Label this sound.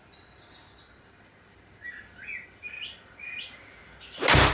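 golf club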